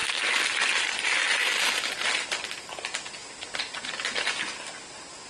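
Clear cellophane bag crinkling as it is opened and handled, densely for about two seconds, then in lighter, scattered rustles that fade out.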